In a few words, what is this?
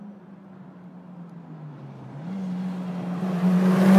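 rally car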